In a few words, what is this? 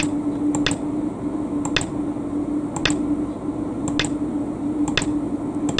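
click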